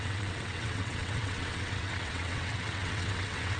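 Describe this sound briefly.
Pot of hibiscus, cloves and red garlic in water simmering on low heat: a steady hiss of boiling over a low hum.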